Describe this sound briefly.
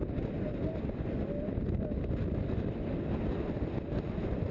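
Strong wind buffeting the camera microphone in a 20–30 knot breeze on a sailboat: a loud, steady, low rumble that never lets up.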